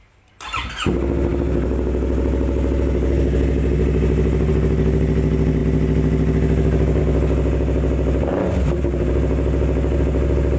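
Yamaha R25 parallel-twin engine with an aftermarket exhaust, electric-started about half a second in. It catches at once and idles steadily, with two short throttle blips in the last few seconds.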